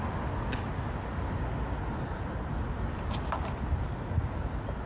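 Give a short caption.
Street traffic with cars driving past and a steady road noise.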